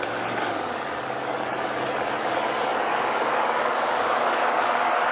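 V8 engine of a Pontiac Firebird Trans Am driving toward the listener, cutting in abruptly just after the start. The engine note dips about half a second in, then the engine and road noise grow steadily louder as the car approaches.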